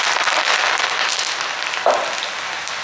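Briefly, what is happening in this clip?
Cassava bhajia fritters deep-frying in hot oil: a steady sizzling hiss.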